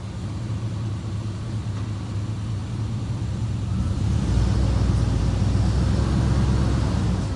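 Lifted Chevrolet pickup truck's engine running steadily at low speed as the truck creeps forward. It gets louder about halfway through and drops away shortly before the end.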